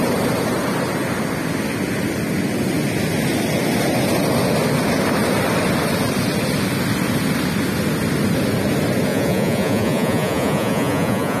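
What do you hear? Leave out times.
Sea waves breaking and washing up a beach.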